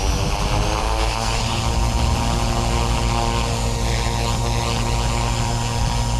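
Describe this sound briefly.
Align T-REX 450L Dominator RC helicopter spooling up, its KDE450FX brushless electric motor and rotor whining.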